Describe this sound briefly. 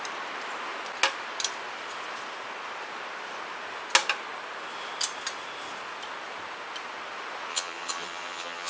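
Light, irregular metal clicks of a screwdriver and wrench working the carburetor's mounting bolts, scattered over a faint steady hiss.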